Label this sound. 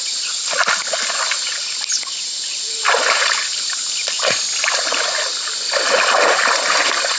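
wading footsteps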